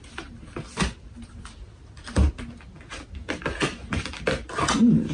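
Tarot cards being handled: faint, irregular light clicks and taps as cards are picked up, sorted and laid down on the table.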